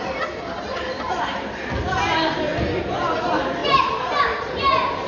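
Wrestling crowd in a hall chattering and calling out, with many voices overlapping and no single voice in front.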